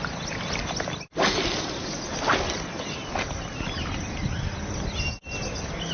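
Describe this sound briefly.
Outdoor pond-side ambience of small birds chirping and insects humming.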